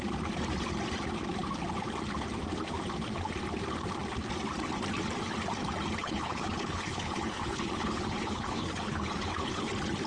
göhren, strandpromenade: wasserbecken - the city, the country & me: water basin, trick fountains
drain of a water basin
the city, the country & me: october 2, 2010
Göhren, Germany, 2 October, 15:31